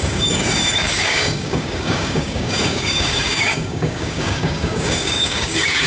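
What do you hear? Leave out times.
Open-top coal wagons of a Babaranjang coal train rolling past, their steel wheels squealing shrilly against the rails on a sharp curve.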